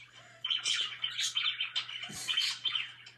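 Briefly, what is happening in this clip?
Pet budgerigar warbling: a continuous, fast run of chirps, clicks and squawks with a few short lulls.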